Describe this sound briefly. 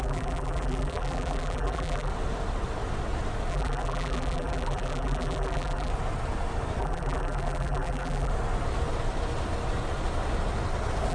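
Scania 164L T580 V8 truck cruising at highway speed: a steady low rumble of engine and road noise that does not rise or fall.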